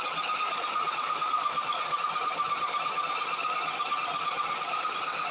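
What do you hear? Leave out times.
Belt-driven maize sheller running steadily while shelling corn, a constant high whine over a dense hiss of machinery and kernels.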